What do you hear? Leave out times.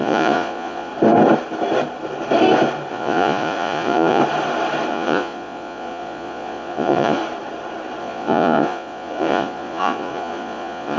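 Spirit box (ghost box) sweeping through radio stations.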